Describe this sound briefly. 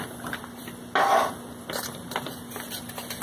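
Sheet of folded paper and a glue stick handled on a tabletop: light taps and soft paper rustling.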